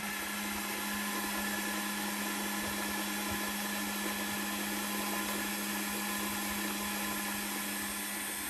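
Electric centrifugal cream separator running steadily, its small motor and spinning bowl giving an even whirr with a low hum, while it separates fresh milk into cream and skim milk. The hum drops out near the end while the whirr goes on.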